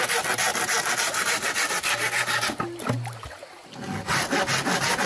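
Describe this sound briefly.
Hand saw cutting through wood in fast, even strokes, in several bouts separated by short pauses.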